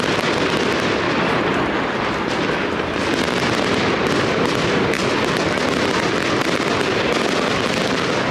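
Aerial fireworks going off in a continuous barrage: dense, rapid crackling and bangs with no pause, staying equally loud throughout.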